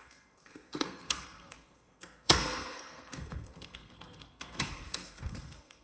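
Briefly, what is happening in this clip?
Clicks and knocks of a back door's deadbolt and knob being worked as the door is unlocked and opened.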